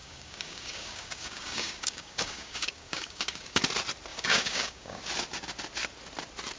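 Footsteps crunching on icy, snow-covered ground, an uneven run of sharp crunches with a few louder ones in the middle.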